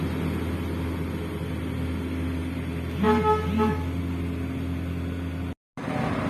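Heavy truck's diesel engine pulling up a hill, a steady low drone. About halfway through, a vehicle horn gives a few short toots. The sound drops out for a moment near the end.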